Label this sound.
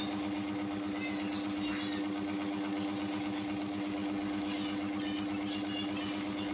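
motor hum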